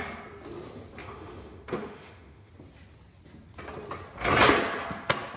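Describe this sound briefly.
Scattered knocks and scrapes from a paintbrush being handled.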